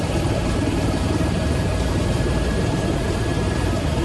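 Helicopter engine and rotor noise, a loud, steady drone with a faint thin whine above it.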